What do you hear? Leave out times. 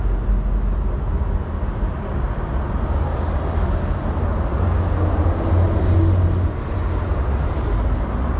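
Steady city street traffic noise: passing cars with a low rumble.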